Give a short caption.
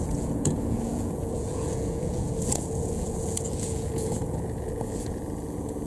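Steady, faint drone of a distant aircraft engine, with low rumble underneath and several scattered sharp clicks.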